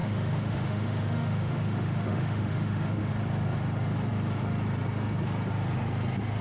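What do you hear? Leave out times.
Small gasoline engine of an Autopia ride car running steadily as the car drives along, heard up close from a mount on the car, as an even, unbroken drone.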